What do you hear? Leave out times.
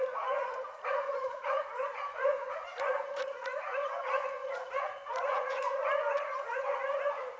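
A pack of beagles baying, many overlapping voices in a continuous chorus: the hounds in full cry as they run a rabbit's track.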